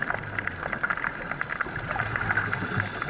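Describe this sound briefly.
Underwater ambience: a steady crackle of fine clicks over a hiss.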